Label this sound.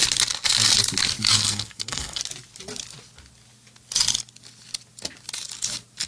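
cellophane wrapper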